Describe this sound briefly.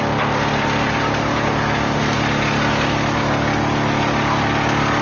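A Fendt 936 tractor and the trailed wood chipper it pulls running steadily at working speed.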